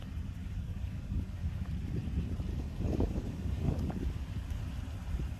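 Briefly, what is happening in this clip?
Wind buffeting the microphone.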